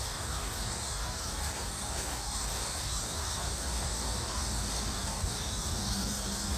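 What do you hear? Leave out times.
A steady, high-pitched chorus of insects chirring.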